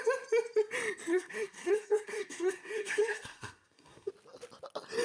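A person laughing in quick repeated bursts. The laughter pauses briefly a little past halfway, then starts again near the end.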